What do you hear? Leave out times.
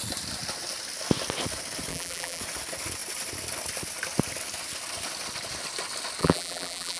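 Steady hiss of running stream water.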